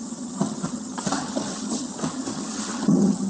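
Room hiss with a few soft knocks and handling sounds as someone moves about with an acoustic guitar. Near the end a louder bump sets a low guitar string ringing briefly.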